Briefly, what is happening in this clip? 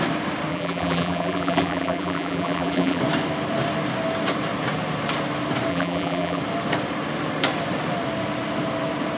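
Hitachi Zaxis 200-5G excavator's diesel engine and hydraulics running under load with a steady whine, while the bucket scrapes and knocks on broken rock.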